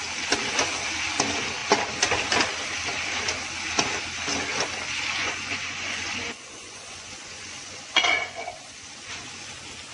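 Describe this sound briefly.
Pork with onion and tomato sizzling as it is stir-fried in a metal wok, with the slotted metal spatula scraping and clacking against the pan.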